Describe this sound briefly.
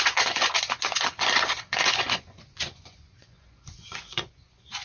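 Plastic anti-static bags crinkling and rustling as they are handled and opened, in two long spells with a short lull between them.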